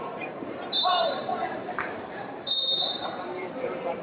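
Two short referee's whistle blasts, about a second in and again near three seconds, the second louder, over the constant murmur of a large, busy hall.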